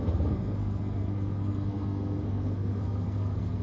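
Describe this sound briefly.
Lotus Elise's Honda K20A2 2.0-litre four-cylinder engine running steadily while cruising, heard from inside the cabin along with road noise.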